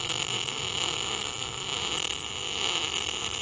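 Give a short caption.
MIG welding arc from a Tenya NBC-288 welder burning ER70S-6 wire under CO2 shielding gas as a bead is laid with a backhand (pull) technique. It makes a continuous, even hiss.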